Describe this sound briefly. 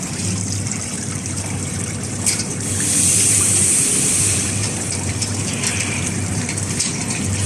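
Automatic chain link fence machine working through its weaving cycles.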